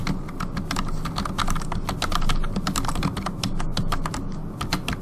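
Typing on a computer keyboard: a fast, uneven run of key clicks, several a second.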